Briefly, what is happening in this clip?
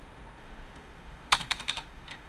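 Typing on a computer keyboard: bursts of quick keystrokes with pauses between them, and a few sharper, louder single clicks.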